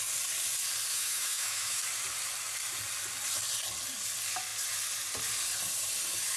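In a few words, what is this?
frying meat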